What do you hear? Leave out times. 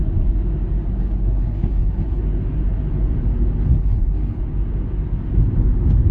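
Steady road and engine noise inside a Hyundai car's cabin while driving at city-road speed.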